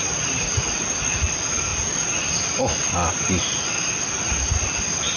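Steady high-pitched chorus of insects, such as crickets, in the waterside vegetation, with a brief pitched sound about two and a half seconds in.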